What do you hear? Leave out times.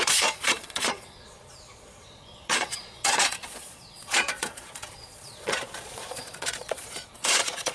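Thin metal panels and grate of a Fennek folding grill clattering and clicking as they are stacked and fitted back into its flat case.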